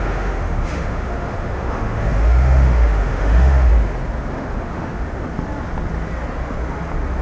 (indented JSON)
{
  "title": "Rua de Sāo Joāo, Angra do Heroísmo, Portugal - Rua São João",
  "date": "2019-11-08 09:57:00",
  "description": "These recordings are part of the Linschoten Workshop, a work done with the students of the Francisco Drummond school of eighth year.\nA sound landscape workshop with which a mapping has been made walking the city of Angra do Heroísmo, a world heritage site, through the Linschoten map, a map of the XVi century, which draws the Renaissance city. With the field recordings an experimental concert of sound landscapes was held for the commemorations of UNESCO. 2019. The tour visits the city center of Angra. Jardim Duque da Terceira, Praça Velha, Rua Direita, Rua São João, Alfandega, Prainha, Clube Náutico, Igreja da Sé, Igreja dos Sinos, Praça Alto das Covas, Mercado do Duque de Bragança-Peixeria.\nRecorded with Zoom Hn4pro.\n*In front of a really good bakery.",
  "latitude": "38.65",
  "longitude": "-27.22",
  "altitude": "22",
  "timezone": "Atlantic/Azores"
}